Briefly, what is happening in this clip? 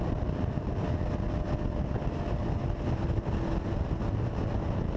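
Sport motorcycle ridden at steady highway speed.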